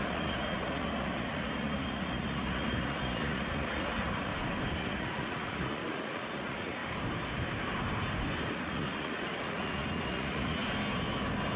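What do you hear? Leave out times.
Jet airliner engines running as aircraft taxi and take off.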